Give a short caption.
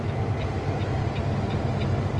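Heavy Peterbilt wrecker's diesel engine running steadily at low speed under the load of a towed truck, heard from inside the cab, with a little rattling in the mix.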